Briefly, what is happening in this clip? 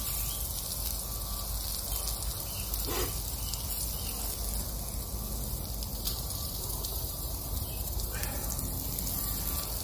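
Hot dog sausages sizzling in a frying pan over campfire embers: a steady frying hiss, with a few faint pops.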